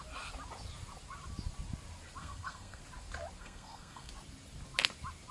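Muscovy ducks calling in short, repeated chirps in quick runs of about four a second, with two sharp clicks about five seconds in.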